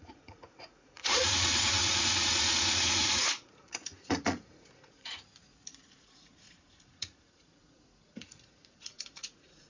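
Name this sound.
drill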